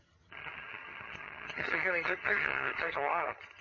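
Crew radio transmission from the Apollo 9 mission. Radio hiss opens about half a second in, and a man's voice comes through it, thin and narrow like a radio, for about two seconds before it cuts off near the end.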